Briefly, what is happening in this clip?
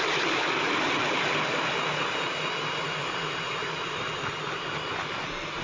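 Cordless drill driving a red ice auger through lake ice: a loud, steady grinding rush of the blade cutting ice.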